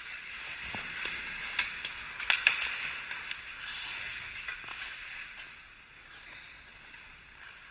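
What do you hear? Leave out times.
Ice hockey play: skate blades scraping and carving on the ice, with sharp clicks of sticks and puck scattered throughout.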